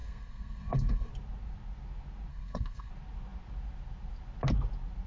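Three sharp clicks of a Saab 9-5 steering-wheel horn button being pressed: the first about a second in, another near three seconds and the last near the end. The horn itself stays silent because its relay has been pulled.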